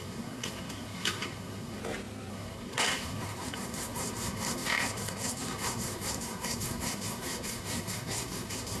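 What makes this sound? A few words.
crayon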